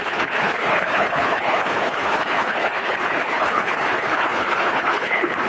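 Many people applauding together, a dense, steady clatter of hand claps.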